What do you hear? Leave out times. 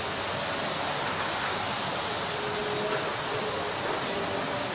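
Steady high-pitched insect chorus.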